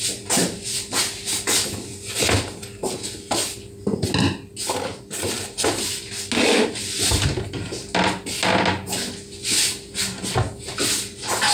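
Kitchen handling sounds: a plastic bowl and bag rustling and scraping on the counter, with a run of light knocks and one sharp knock about four seconds in. Near the end come knocks from a wooden wall cabinet door.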